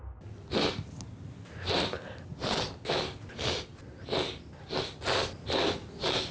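A man sniffing through his nose again and again, in short quick sniffs that start about half a second in and come roughly two a second.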